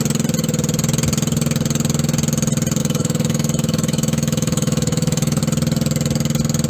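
Outrigger boat's engine running steadily under way: a loud, even drone with a fast, regular beat.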